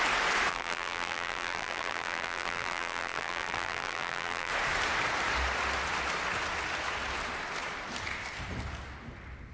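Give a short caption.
A large concert-hall audience applauding to greet the violin soloist.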